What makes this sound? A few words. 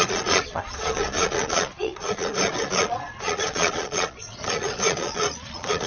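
metal file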